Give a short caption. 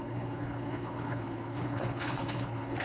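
Kubota K008 mini excavator's diesel engine running steadily, with sharp metallic clanks and knocks scattered through it as the steel bucket digs and pries at a bush's root ball.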